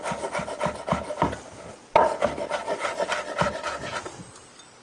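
Chef's knife finely chopping fresh oregano leaves on a wooden cutting board: a quick run of short knocks of the blade on the wood, with one sharp, louder knock about two seconds in. The chopping stops shortly before the end.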